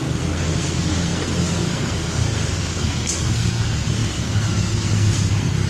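Steady low engine-like hum running throughout, with a couple of faint clicks.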